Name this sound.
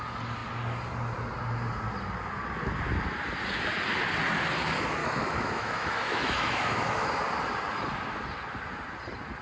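police siren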